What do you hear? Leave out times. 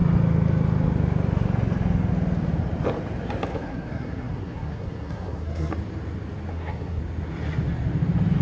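Motorcycle engine running while being ridden, its note rising and falling with the throttle.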